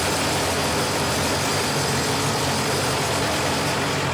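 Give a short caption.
SDS-Max rotary hammers, a Milwaukee M18 FHM and a corded competitor, hammer-drilling into concrete blocks with a steady, dense racket.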